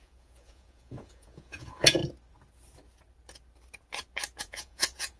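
Small ink pad rubbed along the edges of a paper journal card to brown them, a quick series of short scratchy strokes about three a second from about three and a half seconds in. A single louder clack comes about halfway through.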